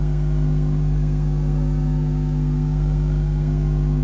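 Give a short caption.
Steady electrical hum, a strong low tone with several evenly spaced higher tones above it, unchanging in pitch and level; nothing else is heard.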